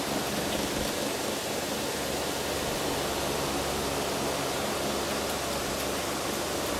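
Steady, even hiss with a faint low hum underneath, while the police radio carries no voice.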